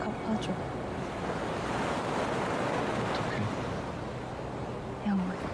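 Ocean waves washing onto a beach. The surf swells to a peak about halfway through and then ebbs.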